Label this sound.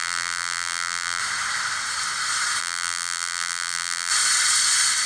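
hiss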